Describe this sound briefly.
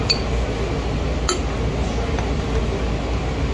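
Metal fork clinking against the rim of a glass jar while kimchi is scooped into it: about six short, irregular clinks with a brief glassy ring.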